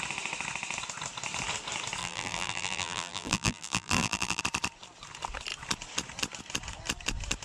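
Airsoft guns firing in rapid full-auto bursts, a fast clatter of shots. There are a couple of louder knocks about three and a half and four seconds in.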